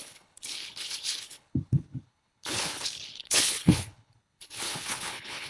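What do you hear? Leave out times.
Paper and plastic wrapping crinkling and tearing in irregular bursts as wrapped items are unwrapped by hand.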